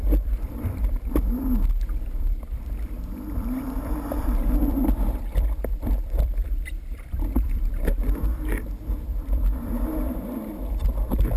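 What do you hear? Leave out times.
Muffled underwater rumble picked up through a speargun-mounted camera housing, with a low wavering hum that rises and falls.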